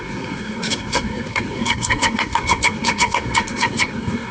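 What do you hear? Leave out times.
Kitchen work.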